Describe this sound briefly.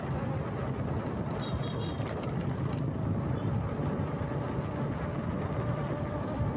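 Motor scooter riding at cruising speed, recorded from the rider's seat: a steady engine drone under wind and road noise.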